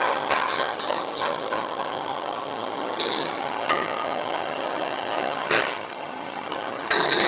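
Irregular knocks and clatter of cooking utensils on pots and a board, with a cluster of clattering near the end, over a steady background hiss.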